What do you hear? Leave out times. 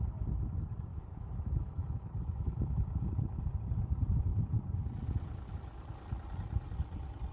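A sailing yacht's engine running steadily as the boat motors away from an anchorage, a continuous drone with a strong low rumble.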